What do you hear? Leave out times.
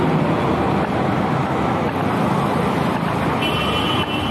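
Steady city road traffic: engines and tyres of passing vehicles as a continuous rumble, with a couple of brief high tones along the way.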